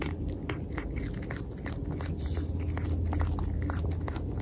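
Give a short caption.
Cat chewing up a dragonfly.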